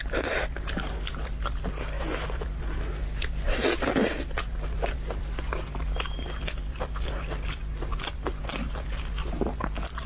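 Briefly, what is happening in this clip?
Close-miked eating: a person biting into soft braised pork belly and slurping and chewing noodles.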